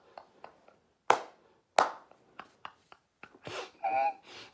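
A man laughing hard, at first mostly breathless, with small clicks and two sharp smacks in quick succession, then wheezing, high-pitched laughs near the end.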